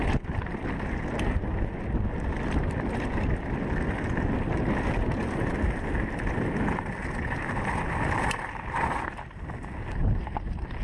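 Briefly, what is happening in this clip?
Mountain bike riding fast over rough ground: tyres rumbling over stones and gravel and the bike rattling over bumps, with wind noise on the microphone.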